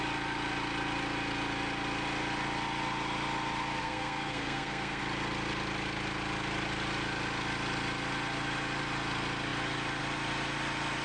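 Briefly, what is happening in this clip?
Small gasoline engine driving a portable band sawmill runs steadily under load as the band blade saws through a tree stump.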